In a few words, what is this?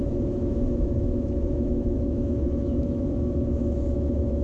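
pool pump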